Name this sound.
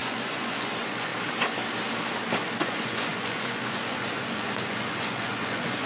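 scratching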